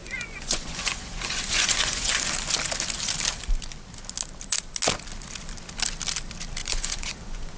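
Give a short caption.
Dry scrub rustling and twigs snapping as branches are broken and pulled from a bush.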